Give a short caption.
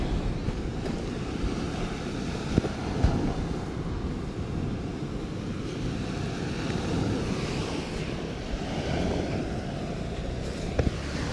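Wind buffeting the microphone over the wash of small waves breaking on a sandy beach, with a few short knocks.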